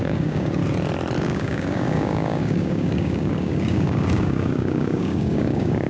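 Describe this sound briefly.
A string of dirt bikes riding past one after another, their engines running loudly and continuously, rising and falling in pitch as each bike goes by.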